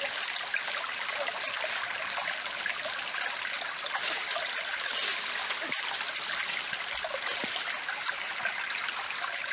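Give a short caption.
A small stream trickling steadily.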